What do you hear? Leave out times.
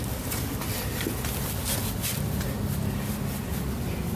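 Soft scratchy rustling of a hand stroking a tabby cat's fur, in short irregular strokes.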